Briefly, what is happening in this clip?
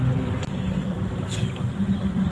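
Gulab jamun balls sizzling as they fry in hot oil, with a few light clinks of a slotted metal spoon against the pan. A steady low hum runs underneath.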